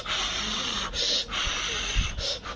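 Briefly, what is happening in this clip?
A person eating and breathing noisily through the mouth close to the microphone, a quick series of short hissing breaths.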